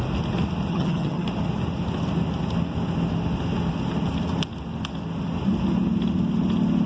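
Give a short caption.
Inside a moving bus: steady engine drone and tyre and road noise while cruising on a highway.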